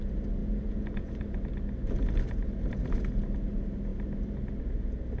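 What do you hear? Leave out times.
Vehicle cabin noise while driving on a dirt road: a steady engine hum and tyre rumble, with a few sharp knocks and rattles.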